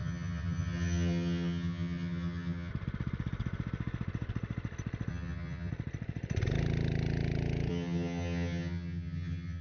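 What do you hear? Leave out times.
A 196cc single-cylinder OHV engine on a mini off-road buggy revving in repeated bursts as the buggy drives over dirt mounds, easing off between bursts.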